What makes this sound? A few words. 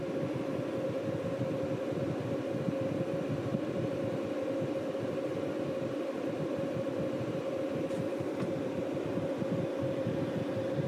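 solar inverter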